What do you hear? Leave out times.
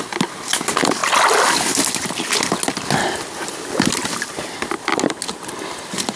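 Footsteps of someone in rubber boots walking through wet mud and fallen leaves: irregular footfalls and rustles.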